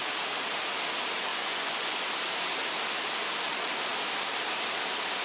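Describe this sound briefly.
Waterfall cascading over rocks: a loud, steady, unbroken rush of falling and splashing water.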